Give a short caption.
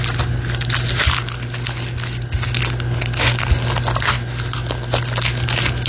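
Clear packing tape being picked at and peeled off a cardboard mailer, with irregular crackling, crinkling and tearing. A steady low hum runs underneath.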